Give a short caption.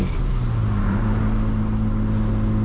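Streetported 13B two-rotor rotary engine of a single-turbo Mazda RX-7 FD3S through its straight-pipe exhaust, revving up through a gear.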